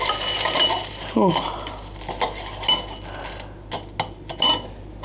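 Metal spoon stirring cereal in a ceramic bowl, clinking against the bowl in irregular taps.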